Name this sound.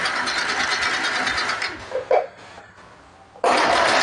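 sewing machine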